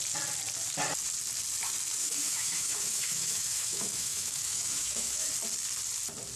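Sliced onions, green chillies and curry leaves sizzling in hot oil in a nonstick frying pan while being stirred with a wooden spatula. The sizzle is loud and eases off gradually, dropping a step near the end, with a couple of spatula knocks against the pan early in the stirring.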